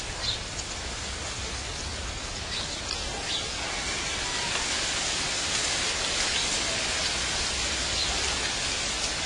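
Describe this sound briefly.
Outdoor nature ambience: scattered short bird chirps over a steady high hiss.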